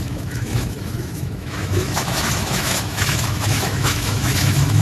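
Hands squelching and swishing through wet sand-cement slurry in a plastic tub, with a string of short wet splashes and scrapes. A steady low rumble runs underneath.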